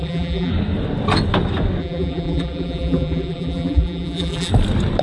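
A few light clicks and knocks, the loudest near the end, as a 1985 Chevy C10 pickup's driver door is opened and someone climbs into the cab. A steady low hum runs underneath.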